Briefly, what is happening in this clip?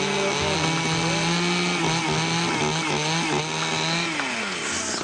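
Motor of a power saw running steadily, its pitch dipping and wavering as it bites into meat.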